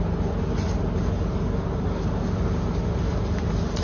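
Steady low mechanical hum, with faint rustling as hands handle a cloth pouch.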